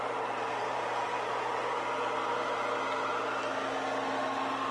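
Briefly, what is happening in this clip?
A carrot bubbling and sizzling in hot frying oil, the test that the oil is hot enough for frying doughnuts, over a steady mechanical hum.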